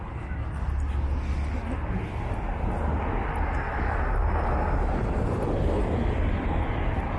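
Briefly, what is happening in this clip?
City street traffic: cars passing close by on the road.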